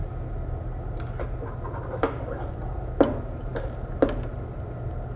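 Light clicks and taps of a metal pitot-static tube being handled and aligned in its clear plastic mount, about six of them spread out. The sharpest, a little past two and a half seconds in, leaves a brief high ring. A steady low hum runs underneath.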